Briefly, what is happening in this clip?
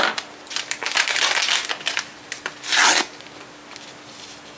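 A paper sachet of baking powder being torn open and shaken out over a bowl of flour: crinkling and rustling paper in three bursts, the last a run of quick crackles.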